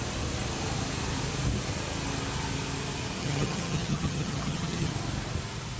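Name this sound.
rumble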